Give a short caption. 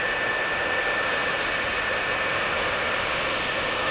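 F-4 Phantom's twin J79 turbojets at taxi power: a steady whine over a hiss of jet noise, with no let-up. Heard through dull, narrow videotape audio.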